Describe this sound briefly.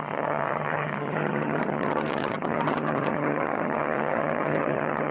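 Avro Vulcan XH558's four Rolls-Royce Olympus turbojets in flight.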